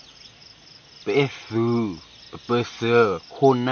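A man talking from about a second in, over a steady, faint, rhythmic chirping of crickets in the background.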